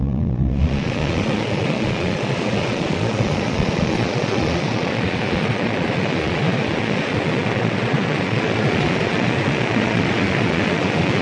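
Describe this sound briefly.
Heavy floodwater of the Musi river rushing and churning over rocks as steady rapids.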